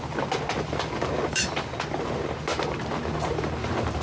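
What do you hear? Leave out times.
Latex balloons being handled and fastened onto a garland frame: scattered light clicks and knocks.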